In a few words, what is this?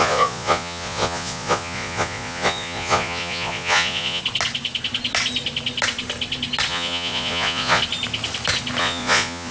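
hatchet chopping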